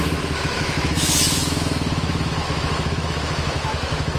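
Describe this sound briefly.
Mercedes-Benz diesel bus engine idling steadily as it warms up, a low rumble with fast, even pulses.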